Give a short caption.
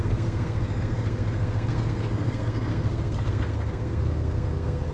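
Engine of construction-site machinery running steadily through a concrete pour, a constant low drone. A few light knocks from the work sound over it.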